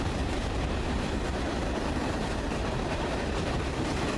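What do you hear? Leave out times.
Freight cars rolling past close by: a steady rumble of steel wheels on rail with rhythmic clickety-clack over the rail joints.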